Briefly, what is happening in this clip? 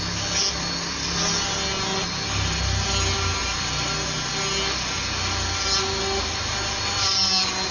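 Foredom flex-shaft rotary carver running with a burr, grinding into soft wood to round over a small carved bear's head and ears. A steady whine that shifts a little in pitch as the burr bites, with a few brief sharp scrapes.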